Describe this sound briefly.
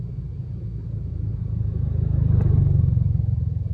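A steady low rumble, swelling briefly a few times, with a few faint clicks.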